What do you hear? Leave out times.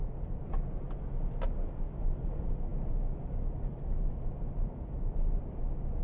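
Steady low drone of a MAN TGX semi truck's diesel engine and tyres, heard from inside the cab while cruising on a motorway.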